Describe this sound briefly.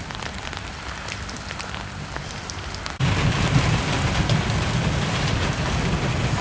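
Rain falling steadily: an even hiss with scattered drop ticks. The level and tone change abruptly a few times where recordings are cut together, one stretch carrying a low rumble beneath the rain.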